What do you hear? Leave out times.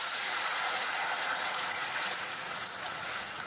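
Jaggery syrup sizzling as it is poured into hot coconut oil in a stainless-steel kadai.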